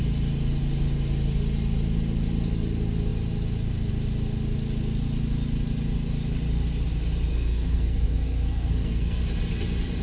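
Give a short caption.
Cummins diesel engine in a pickup idling steadily while cold, with a low rumble under it.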